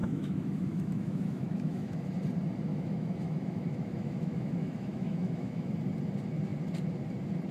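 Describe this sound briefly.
Airliner cabin noise on approach to landing: a steady low rumble of jet engines and airflow heard from a window seat, with the flaps extended.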